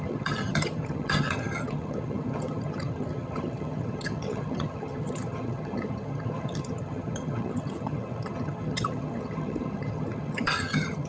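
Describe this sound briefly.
Metal spoon and fork clinking and scraping against a plate, in short sharp clicks now and then.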